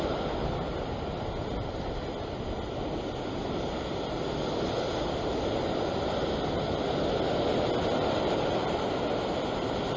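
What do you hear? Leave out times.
Ocean surf washing and churning against the rocks below, with wind buffeting the microphone.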